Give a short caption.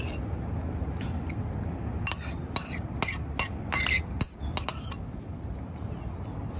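Stainless steel spoon clinking against a ceramic bowl.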